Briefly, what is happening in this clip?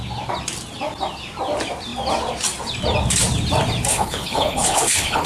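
Domestic chickens clucking.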